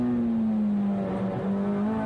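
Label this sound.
car engine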